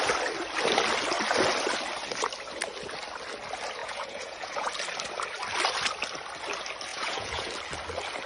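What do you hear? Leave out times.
Feet in sneakers wading and kicking through a shallow river, splashing and sloshing the water in many irregular splashes.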